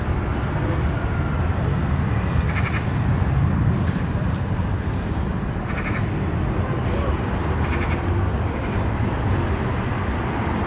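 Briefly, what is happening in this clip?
Steady outdoor background rumble and hiss.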